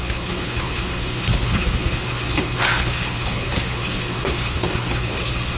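Scattered light clicks and taps from a plastic model kit's fuselage part being handled and shifted on the table, over a steady low hum.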